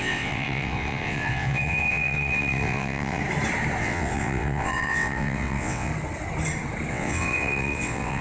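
Historic Lisbon tram's steel wheels squealing on curved track as it turns: high, drawn-out screeches that come and go, loudest about one and a half seconds in and again near the end, over the low rumble of the tram rolling. A few light clicks in the second half.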